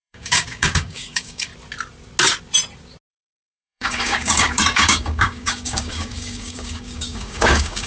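Metal spoon tapping and scraping against a stainless steel pot as powder is spooned into milk and stirred. A brief cut of dead silence comes about two and a half seconds in. The stirring then carries on with denser clinks and scrapes over a faint steady hum.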